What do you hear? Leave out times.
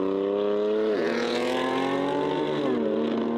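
Modified car engines accelerating hard.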